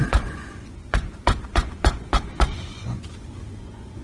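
A wooden stamp block dabbed repeatedly onto an ink pad to ink it up, making sharp taps: two at the start, then six more at about three a second that stop a little before three seconds in.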